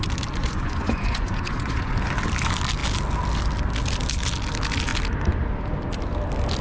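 Clear plastic wrap crinkling and crackling in a run of short irregular crackles as hands handle and unwrap a wheel center cap, over a steady low rumble.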